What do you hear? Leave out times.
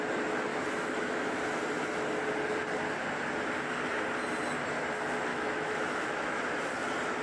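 Loud, steady drone of textile mill machinery: rows of automatic cone-winding machines running, winding yarn from bobbins onto cones. A steady hum runs through the noise.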